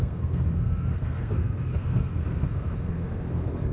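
Jonboat's outboard motor running steadily at a constant pitch, with wind noise on the microphone.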